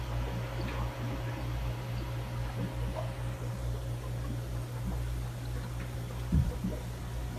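Steady low mechanical hum of aquarium equipment, such as filters and pumps, with a single thump near the end.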